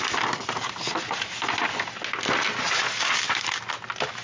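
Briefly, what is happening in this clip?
Paper sketchbook page being turned and handled.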